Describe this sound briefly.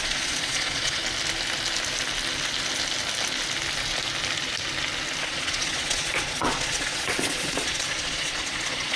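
Diced tomatoes and onions sizzling in a frying pan on the hob, with a spatula clicking and scraping against the pan as they are stirred.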